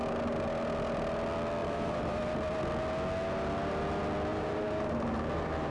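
Lambretta scooter's two-stroke single-cylinder engine running under way, its pitch climbing slowly as it accelerates, then dropping about four and a half seconds in.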